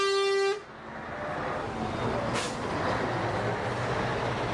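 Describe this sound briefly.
Classic lorries driving past one after another, their diesel engines running steadily.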